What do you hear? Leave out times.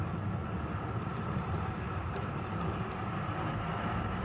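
Underground mine vehicle running steadily through a coal mine tunnel, a continuous low rumble.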